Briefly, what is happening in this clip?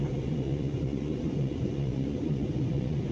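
Steady low rumble of an airliner in flight heard inside the passenger cabin: the constant drone of engines and airflow, with no change in pitch or level.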